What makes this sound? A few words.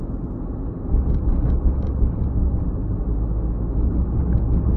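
car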